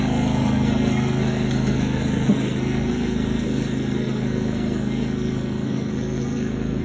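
Vehicle engine idling with a steady low hum, and a single light tap about two and a half seconds in.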